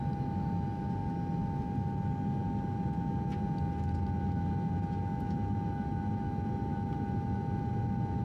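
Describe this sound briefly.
Jet airliner cabin noise in flight: a steady rumble of engines and airflow with a steady mid-pitched tone on top.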